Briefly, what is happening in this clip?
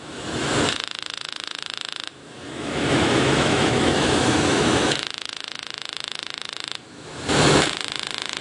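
Skin-resurfacing laser and the suction tube beside it running during treatment.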